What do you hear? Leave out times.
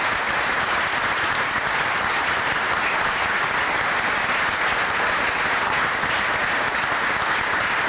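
Crowd applauding: many people clapping in a steady, unbroken round.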